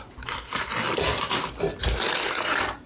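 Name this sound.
aluminium foil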